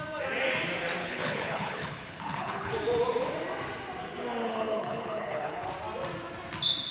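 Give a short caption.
Indistinct chatter of several people in a large, echoing sports hall, with frequent short thuds of objects hitting the hard floor.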